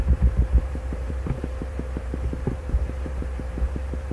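Steady low electrical hum from the recording chain, with a fast, even train of faint ticks, about nine a second, running through it. No speech.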